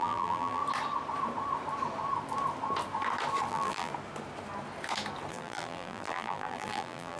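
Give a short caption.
Irregular sharp clicks and taps from a brush working resin into fiberglass cloth and knocking against a plastic resin cup.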